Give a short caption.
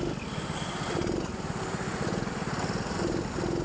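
Junior go-kart's small engine running at speed, heard close up from on board the kart, its note wavering up and down without a break.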